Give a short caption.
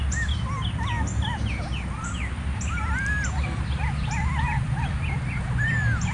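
Small birds chirping in many short, scattered calls over a steady low rumble.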